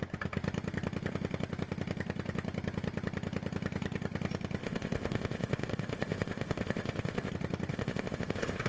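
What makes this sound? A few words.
ATV engine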